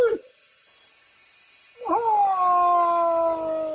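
Elderly Ao-Naga man's yodelled war cry, voiced through a hand held at the mouth: a short, loud cry falling in pitch right at the start, then after a pause of about a second and a half a long held call that sweeps up and slowly sinks in pitch for over two seconds.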